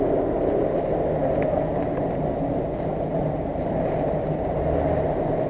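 Jeep Wrangler Rubicon running steadily at low speed as it crawls over leaf-covered forest ground.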